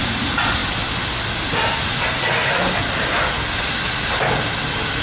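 GWR 2800-class 2-8-0 steam locomotive 2807 standing in steam, hissing steadily, with a louder surge of hiss about halfway through and a few sharp knocks.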